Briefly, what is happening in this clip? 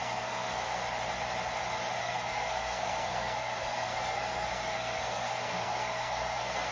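Shallow-well jet pump motor running steadily with a constant whine as it pumps up the pressure tank.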